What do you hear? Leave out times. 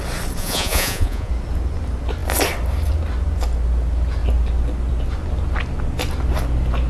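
Spaghetti being slurped and chewed close to the microphone.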